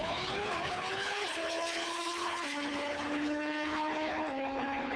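Drag racing motorcycle engine at full throttle down the strip, its pitch climbing and then dropping sharply at each of three quick upshifts.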